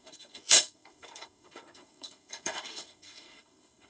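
A single sharp knock a little under a second in, as a plastic paper trimmer is moved aside across the craft mat, followed by faint paper and handling rustles.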